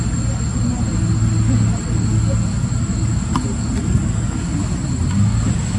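Steady, high-pitched drone of insects, a thin continuous whine, over a low rumble, with two faint clicks just past the middle.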